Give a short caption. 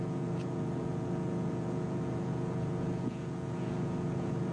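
A steady hum made of several fixed tones, with faint scattered clicks now and then.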